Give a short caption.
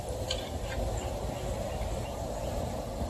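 A handful of faint, short metallic clicks and taps as bolts and nuts are fitted by hand to an engine's water manifold, over a low steady background hum.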